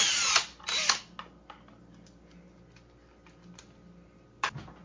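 DeWalt cordless drill-driver backing out a battery screw from the scooter's aluminium deck: a short run whose motor pitch rises then falls, then a second brief burst about a second in. A few light clicks of handling follow, with a sharper click near the end.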